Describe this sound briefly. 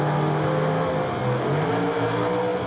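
Vintage gasser drag cars' V8 engines revving hard at the starting line.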